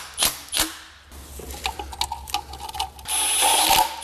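Cordless power tool driving exhaust manifold heat shield bolts on a car engine. It runs in short bursts, the longest about three seconds in, with sharp clicks of the tool and socket on the bolts in between.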